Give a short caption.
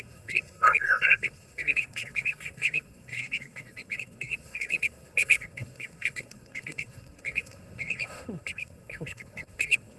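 A brood of Indian runner ducklings peeping: many short, high, rapid peeps in a busy chorus.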